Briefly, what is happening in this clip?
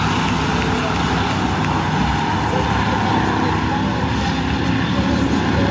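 A field of short-track stock cars running together around the oval, a loud steady blend of many engines with no break.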